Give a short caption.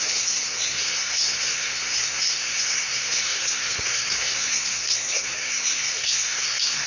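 Light rain: a faint steady hiss with many drops ticking irregularly.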